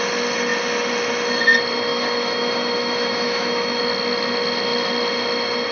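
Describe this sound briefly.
Precision Matthews metal lathe running at steady speed with a steady whine of several tones, while a carbide radius insert cuts a thread-relief groove into the spinning metal shaft, giving a scraping cutting sound.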